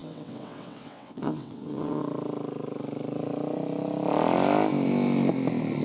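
Suzuki DR-Z400SM supermoto's single-cylinder four-stroke engine running as the bike rides off. There is a short throttle blip about one and a half seconds in, then the revs climb with a rising pitch at about four and a half seconds as the bike comes back toward the microphone and grows louder.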